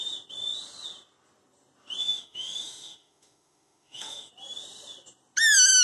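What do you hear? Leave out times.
Alexandrine parakeet calling.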